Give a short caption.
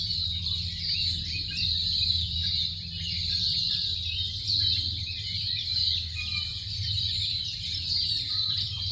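A dense chorus of many birds chirping and singing, over a low steady hum.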